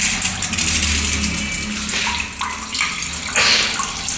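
Handheld bidet spray (health faucet) spraying water onto a tiled floor: a steady rushing hiss, loudest at the start, with a brief stronger surge about three and a half seconds in.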